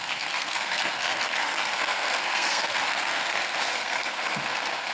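An audience in a large hall applauding steadily.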